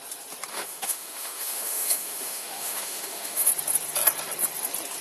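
Rustling and scattered light clicks from a body-worn camera rubbing against a uniform as the wearer climbs out of a car seat. There is a quick cluster of small sharp ticks and clinks about three and a half seconds in.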